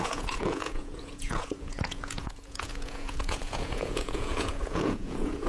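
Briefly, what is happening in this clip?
Crushed ice dusted with matcha powder being bitten and chewed, close to a clip-on microphone.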